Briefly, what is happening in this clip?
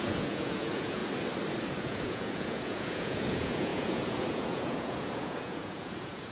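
Ocean surf.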